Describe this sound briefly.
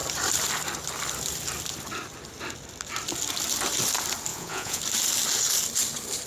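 Dry palm frond rustling and crackling as a German Shepherd tugs and shakes it.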